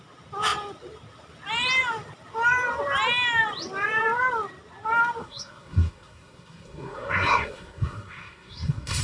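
Kittens meowing over and over: about eight short, high-pitched meows, each rising then falling in pitch.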